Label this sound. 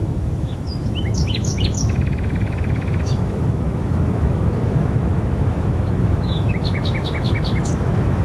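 wind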